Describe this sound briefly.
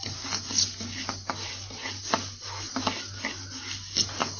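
Wooden spatula stirring and scraping dry glutinous rice grains around a wok in a continuous, irregular run of short scratchy strokes. A low steady hum sits underneath. The rice is being dry-roasted for khao khua and is toasted dark gold, close to browning.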